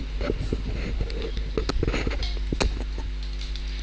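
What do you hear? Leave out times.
Computer keyboard keystrokes.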